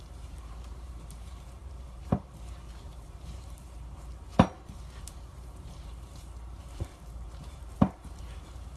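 Hands kneading risen yeast dough in a glass mixing bowl, with a few sharp knocks against the bowl; the loudest comes about halfway through.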